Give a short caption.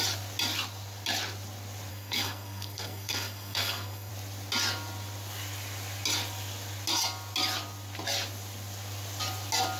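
Metal spatula scraping and knocking against a metal wok as fried tofu and tempeh are stirred into sizzling chili paste.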